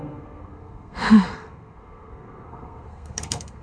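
A woman sighs once about a second in, a short breathy exhale. Near the end there are a few light clicks of clothes hangers knocking on a closet rail.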